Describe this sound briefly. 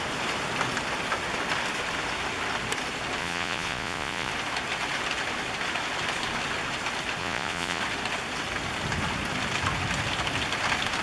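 Steady rain falling over rooftops, a dense even hiss with many small drop ticks.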